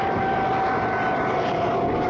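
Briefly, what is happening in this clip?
Military jet aircraft flying over: a loud, steady roar of jet engines with high whining tones that slowly fall in pitch as the aircraft pass.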